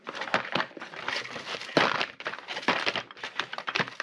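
Rummaging through a container of Torx driver bits: small hard pieces clicking and rattling against each other in a quick, uneven clatter.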